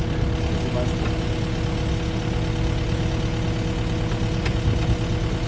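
An engine running steadily at a constant speed, a hum that holds one pitch without revving.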